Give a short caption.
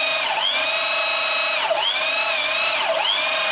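INGCO ID6808 680-watt corded impact drill running a hole saw through a 2 cm board of reddish hardwood.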